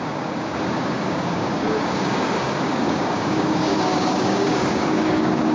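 Steady city street traffic noise, slowly growing louder.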